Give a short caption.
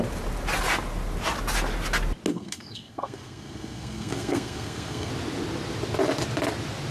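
A large knife chopping into a pumpkin on bare ground.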